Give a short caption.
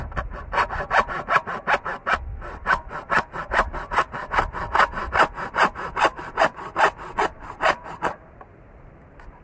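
Hand hacksaw cutting through bamboo.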